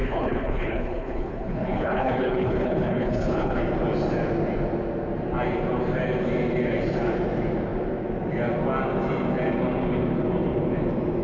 Perugia, Italy - inside the church
a minute inside the church while the mess was going on. reverbs.